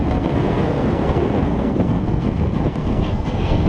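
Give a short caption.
Loud, steady wind buffeting the microphone of a snowboarder's point-of-view camera during a fast downhill run, mixed with the hiss of the snowboard sliding and carving over snow.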